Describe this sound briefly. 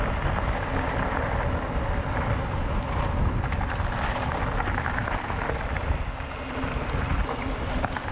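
Wind buffeting the microphone of a camera on a moving mountain bike.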